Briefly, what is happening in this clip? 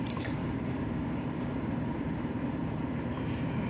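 A steady low hum with a rushing noise, like a fan or other running machine, with a few faint clicks.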